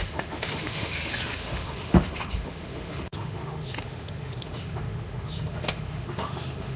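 Water poured into a stainless steel bowl of shucked scallop meat, then a hand swishing and rubbing the scallops in the water to wash them. A sharp knock a little over one and a half seconds in is the loudest sound.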